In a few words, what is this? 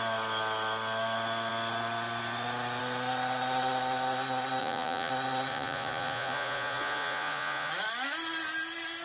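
nitro engine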